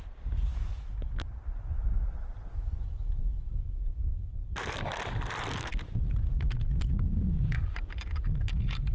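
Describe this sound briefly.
Rifle shots.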